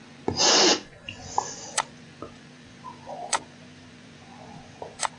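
Three sharp computer mouse clicks, about a second and a half apart, preceded by a short breath-like rush of noise about a second in.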